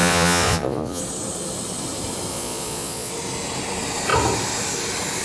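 Aerosol can of multi-spray lubricant hissing as it sprays a car lift's steel cables: a short spray of under a second, then after a brief break a longer, fainter one, with a small click about four seconds in.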